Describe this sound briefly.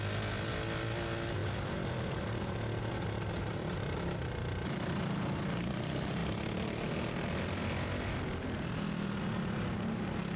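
Modified Harbor Freight Predator 212 single-cylinder kart engine, high-compression and cammed, running hard under racing, its revs rising and falling. Other kart engines run close by, and the sound changes abruptly a few times.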